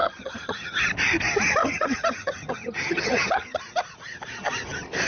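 A person's voice making short, high-pitched, wordless sounds in quick succession, several a second, over a steady hiss.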